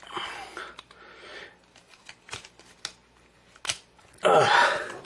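Small plastic toy parts being handled and prised out of a plastic storage case: scattered sharp clicks and soft rustling, with a louder rushing noise about four and a half seconds in.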